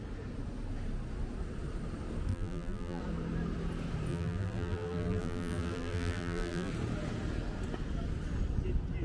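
City street sound: car traffic running close by, with an engine note rising and falling near the middle, and passers-by talking, their voices loudest near the end.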